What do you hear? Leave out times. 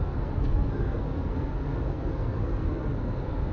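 Car driving steadily along the road: a low, even engine hum with tyre and road noise.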